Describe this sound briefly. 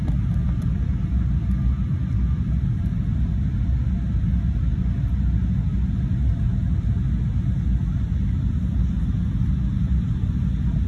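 Steady low rumble of a jet airliner's cabin noise during the descent to landing, the engines and rushing air heard from inside the cabin.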